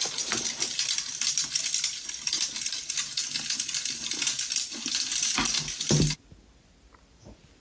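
Paper pages of a hardcover book rustling and crackling as they are turned and the book is handled and closed, with two dull thumps of the book about five and a half seconds in. The sound then cuts off abruptly to near silence.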